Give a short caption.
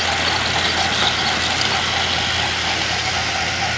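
Motorised Trackmaster toy train engines whirring as they pull wagons along plastic track, with a faint wavering whine.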